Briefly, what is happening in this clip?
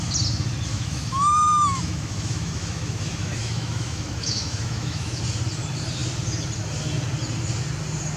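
A young long-tailed macaque giving short, arched coo calls.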